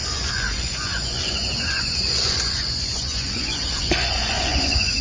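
Steady high-pitched drone of insects such as crickets, running without a break, with a few faint chirps and a soft knock or two.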